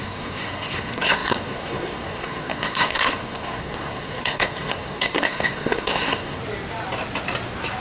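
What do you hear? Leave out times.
Scissors snipping in short, faint, scattered cuts, some in quick pairs.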